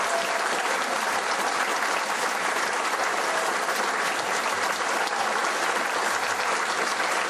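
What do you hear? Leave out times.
An audience applauding: many hands clapping at once in a steady, dense patter that holds at the same level without a break.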